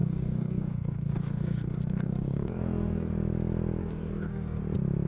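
Motorcycle engine running at low speed over a rough, cracked concrete road, with scattered light knocks and rattles from the bumps. The engine note changes about halfway through and again near the end.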